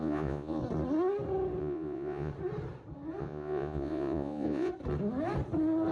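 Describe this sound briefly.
Rotary-engined McLaren P1 drift car's engine revving up and down over and over as it drifts.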